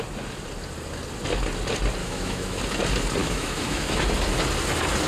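Quarter-scale model streetcar rolling along its track: a rumble of wheels on rail with irregular clicks, growing louder as it approaches.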